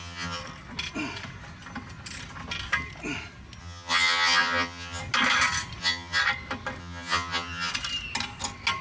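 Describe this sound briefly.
Hand socket ratchet clicking in repeated bursts of quick strokes as it turns a bolt on a steel swing-arm hitch frame, with metal-on-metal clinks between runs. The bolt's lock nut holds against it, so the tightening goes in short back-and-forth strokes.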